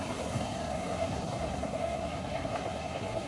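Car engine idling steadily with the bonnet open.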